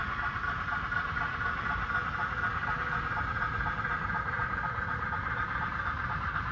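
N scale model freight train running on the layout: a steady mechanical hum with a low rumble underneath.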